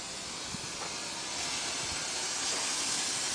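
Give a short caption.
Compressed air hissing out of the truck's air system.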